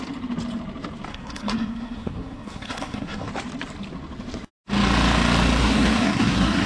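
Scattered clicks and knocks of gear being handled in a fishing kayak's cockpit, then, after a brief cut, a loud steady rush of wind and water spray along the moving kayak's hull with a low drone.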